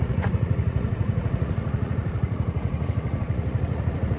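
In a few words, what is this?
scooter engine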